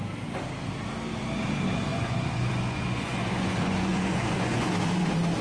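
A motor vehicle's engine running steadily and growing louder.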